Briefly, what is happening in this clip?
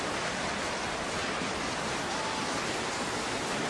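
Tsunami floodwater rushing in a loud, steady, unbroken rush.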